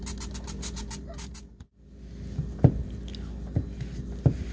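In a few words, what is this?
spray bottle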